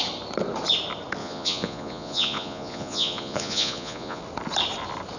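Stiletto heels of tall platform sandals clicking on concrete in a few scattered steps, the loudest about half a second in. A bird repeats a short falling chirp over and over beneath the clicks.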